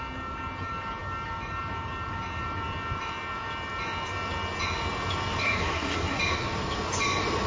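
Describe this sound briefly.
Train running on the rails.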